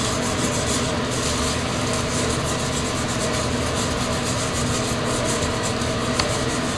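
Cloth rag rubbing wood stain onto a bare wooden board, a steady scrubbing, with one small click near the end.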